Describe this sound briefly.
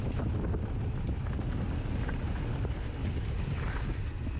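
Wind rushing over the microphone and tyres rolling over loose dirt and gravel as a mountain bike descends a trail, with scattered clicks and rattles from the bike over the rough ground.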